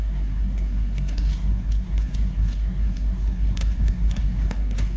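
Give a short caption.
Steady low hum with faint scattered clicks of a cosmetic jar and its packaging being handled.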